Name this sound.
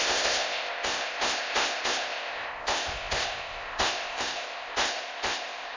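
gunshot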